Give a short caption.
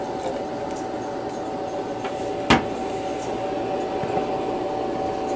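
Freshly boiled water being poured from a small portable electric kettle into a glass mug, over the steady hum of a power station's cooling fan.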